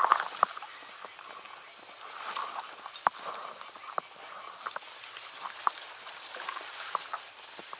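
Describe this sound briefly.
Steady high insect drone from the surrounding summer vegetation, under footsteps and rustling through ferns and undergrowth.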